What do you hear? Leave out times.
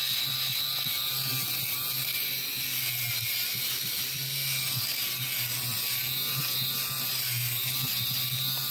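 Battery-powered fabric shaver (lint remover) running with a steady motor buzz, its blades shaving pills off cloth seat upholstery as it is pressed and moved over the fabric. The buzz wavers slightly as it works.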